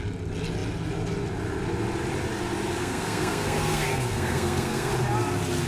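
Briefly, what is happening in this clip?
A pack of IMCA Sport Mod dirt-track race cars running laps, their engines rising and falling in pitch again and again as they accelerate down the straights and ease off for the turns.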